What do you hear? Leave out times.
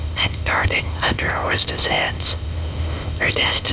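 A voice whispering steadily in short phrases, with scattered soft clicks, over a steady low hum.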